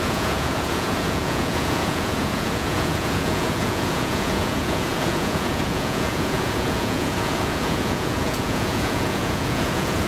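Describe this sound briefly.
Loud, steady noise of a B-17G Flying Fortress's four Wright R-1820 Cyclone radial engines and rushing air, heard from inside the bomber's nose as it touches down and rolls out on the runway.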